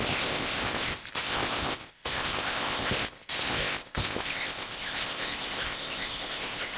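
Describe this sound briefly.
Angle grinder working along rusty steel rectangular tubing, cleaning the surface down to bare metal.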